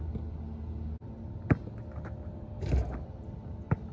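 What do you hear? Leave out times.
Basketball bouncing on a perforated plastic tile court in scattered sharp smacks, with a few louder, longer ringing crashes from the rim and backboard on dunk attempts, over a steady low rumble.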